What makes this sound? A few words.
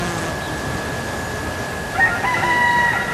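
rooster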